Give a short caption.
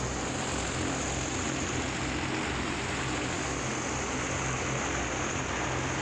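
Zeppelin NT airship's propeller engines running steadily close by, a loud even drone with a low hum.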